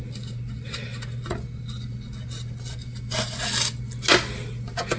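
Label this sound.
paintbrush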